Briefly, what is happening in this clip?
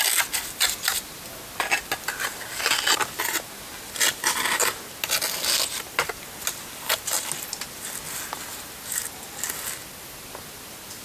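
Stones being laid into clay mortar on a stone stove.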